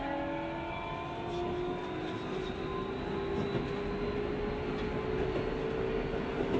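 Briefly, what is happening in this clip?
Keio 5000 series electric train heard from inside a car.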